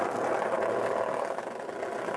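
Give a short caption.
Skateboard wheels rolling over paving with a steady rumble, broken now and then by sharp clacks of the tail popping and the board landing.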